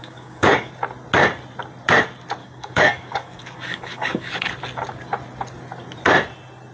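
A large chopping knife hacking into a small wild boar carcass on a plastic cutting board: four sharp chops about three-quarters of a second apart, a spell of light knocks, then two more chops near the end.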